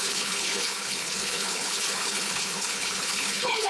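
Water running steadily from a bathtub tap into the tub as it fills. A voice begins near the end.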